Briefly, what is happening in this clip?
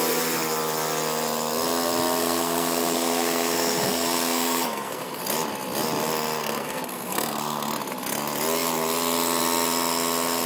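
Go-Ped gas scooter's small two-stroke engine running under way, its revs climbing and falling back several times as the throttle is opened and eased off.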